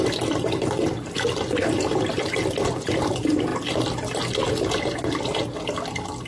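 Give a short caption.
Chicken broth poured from a carton into a stainless steel stockpot of vegetables.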